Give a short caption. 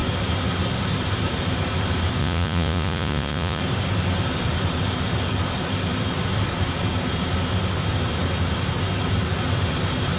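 Steady flight-deck noise in an Airbus A320 cruising on approach: an even rush of air over a low hum, unchanging throughout.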